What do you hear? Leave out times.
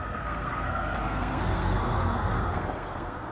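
A car passing on the road.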